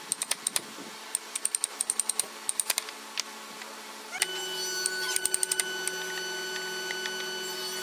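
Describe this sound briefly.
A drilling machine runs with a steady motor whine as its bit bores into a hardwood block.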